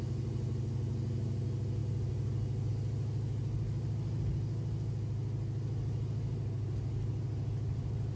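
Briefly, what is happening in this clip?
1969 Pontiac Firebird's engine heard from inside the car, pulling away and climbing in pitch.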